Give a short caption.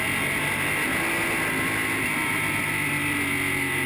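Modified race car's V8 engine heard from inside the cockpit at racing speed, loud and continuous.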